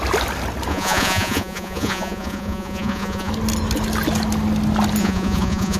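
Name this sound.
water splashing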